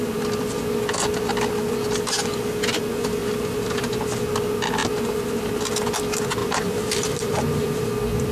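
Small screws and a screwdriver clicking and tapping on the CD player's chassis during reassembly: about a dozen light, scattered clicks over a steady hum.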